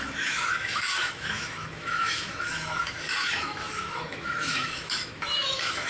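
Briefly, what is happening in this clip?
A steel spoon stirring sago in water in an aluminium pressure cooker pot, in repeated irregular scraping strokes against the pot's bottom and sides. The stirring keeps the simmering sago from sticking to the bottom.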